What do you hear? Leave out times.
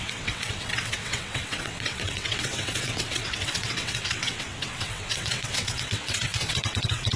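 Pages of a paperback exam-prep book flipped rapidly under a thumb, flipbook-style.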